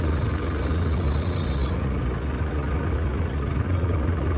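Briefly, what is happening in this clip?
Diesel engine of a new Mahindra Arjun Novo 605 4WD tractor running steadily as the tractor drives along in third gear.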